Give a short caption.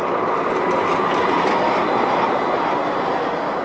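Strasbourg Eurotram running along its rails.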